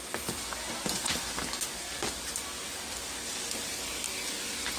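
A few light clicks and taps from handling multimeter leads and tools on a workbench, mostly in the first half, over a faint steady room hum.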